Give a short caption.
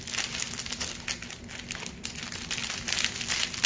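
Small clear plastic bags of diamond-painting drills crinkling and crackling irregularly as they are handled and sorted.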